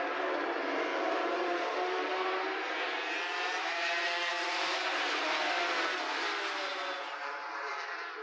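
A pack of small racing motorcycles at full throttle, several engines running at high revs together, their pitches rising and falling as the riders shift and pass. The sound eases briefly near the end.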